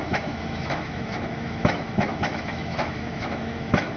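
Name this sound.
pile driver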